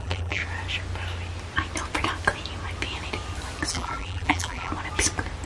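Hushed whispering between two people, short breathy hisses with no voiced tone, over a steady low hum.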